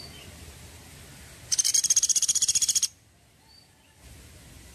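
A small woodpecker gives its rattling call: a loud, fast burst of high, rapidly repeated notes lasting just over a second, about one and a half seconds in. Faint short chirps come before and after it.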